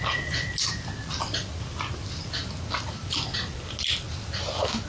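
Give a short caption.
Eating by hand: fingers mixing rice on a plate and chewing, heard as soft wet clicks and smacks.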